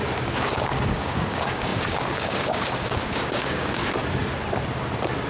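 A 4x4 vehicle's engine running low and steady, with irregular sharp clicks and snaps over it.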